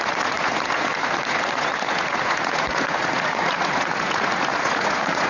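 Concert audience applauding: dense, steady clapping from many hands.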